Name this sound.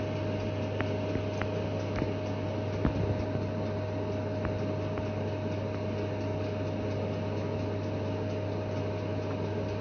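machine hum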